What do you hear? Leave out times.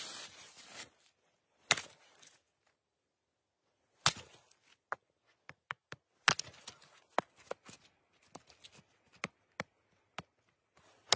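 Firewood being split with a hatchet on a chopping log: a long series of sharp, irregular chops, some loud and some light.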